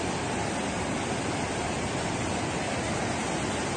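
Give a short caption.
Steady rushing roar of floodwater pouring from the Three Gorges Dam's spillway outlets and churning in the river below.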